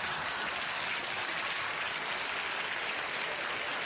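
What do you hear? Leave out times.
Sitcom studio audience applauding, a steady, even clatter of many hands.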